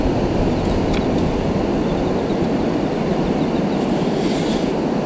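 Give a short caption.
Steady wind and ocean surf noise.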